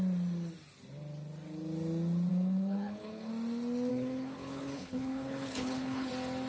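Nissan Fuga 250GT's 2.5-litre V6 revving hard through a burnout. The revs fall sharply about a second in, climb back, then hold high and fairly steady. A hissing noise, the spinning tyres, builds near the end.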